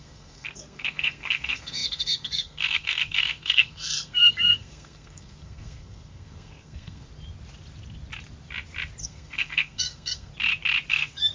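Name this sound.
songbird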